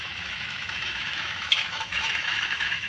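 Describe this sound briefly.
Motorized Thomas & Friends toy train engines whirring steadily as they run along plastic track.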